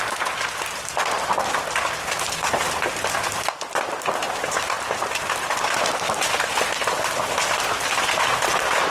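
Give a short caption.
Building fire crackling and popping: a dense, irregular stream of sharp cracks over a steady rushing noise.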